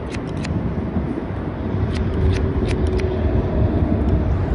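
Barber's scissors snipping hair along a comb: three quick runs of crisp snips, over a steady low rumble.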